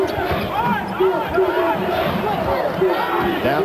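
Arena sound from a basketball game: a ball dribbling on the court and many short rising-and-falling squeaks of sneakers on hardwood, over crowd noise.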